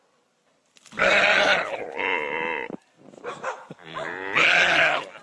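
A doe tangled in wire fencing bleating in distress: two long, loud, wavering bleats about a second apart, each starting harsh.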